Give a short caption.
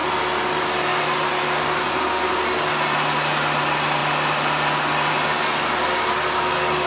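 1993 Hoover Legacy Supreme upright vacuum cleaner running steadily, a loud motor whir with a low hum.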